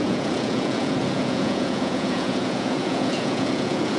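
Steady mechanical rumble and rattle of a small canal boat's motor running at a constant speed.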